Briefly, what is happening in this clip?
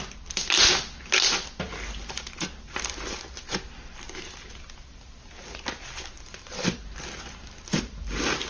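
Fluffy green slime with small beads mixed in, pressed and stretched by hand, giving irregular sticky pops and crackles.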